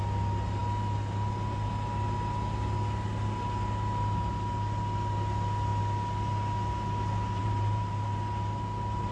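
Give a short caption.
MB-trac 1300 tractor's six-cylinder diesel engine running steadily under way, heard from inside the cab as a strong low hum.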